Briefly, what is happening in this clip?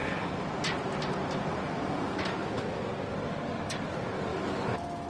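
Scattered metal knocks and clanks while a cargo net and steel cable are handled over a loaded trailer.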